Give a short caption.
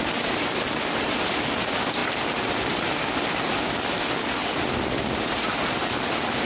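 Heavy rain falling steadily on roofs and a wet concrete alley, with water dripping off the roof edges.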